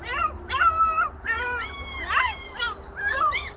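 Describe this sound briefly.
German Shepherd puppies whining and yelping.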